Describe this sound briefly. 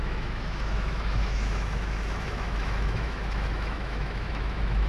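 Heavy rain drumming on a car's roof and windshield, heard from inside the cabin, over a steady low rumble. A few brief hissing swishes rise above it now and then.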